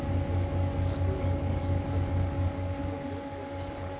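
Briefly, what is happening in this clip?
Engine of a river cruise boat running.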